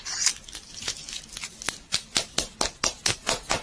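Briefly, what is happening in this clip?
Plastic wrappers and a clear plastic bag crinkling and tearing as they are handled and opened by hand. First comes a stretch of rustling.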